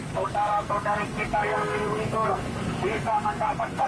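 Raised voices of a street demonstration, shouting or chanting with drawn-out notes, over a steady bed of road traffic noise.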